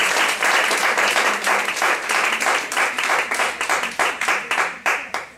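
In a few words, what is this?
audience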